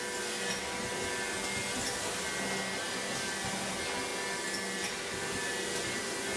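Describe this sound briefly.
Meurer automatic tray packer running empty on a dry cycle: a steady mechanical whir and hum from its motors and conveyor drives, with faint clicks from the moving parts.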